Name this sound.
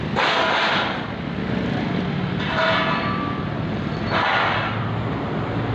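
knocks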